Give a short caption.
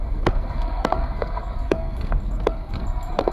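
A car driving slowly over a rough, rutted dirt track.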